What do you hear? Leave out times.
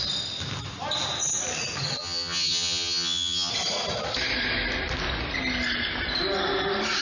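Basketball bouncing on a hardwood gym floor: repeated short bounces while it is dribbled, with voices echoing in a large gym.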